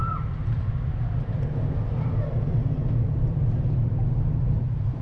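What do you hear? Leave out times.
Wind buffeting the microphone on an open ship deck, a steady low rumble, with faint voices of people around it.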